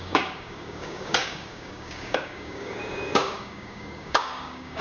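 Elisa 300 ventilator running its self-test with the patient port blocked: sharp clicks about once a second as its internal valves switch, over a low steady hum.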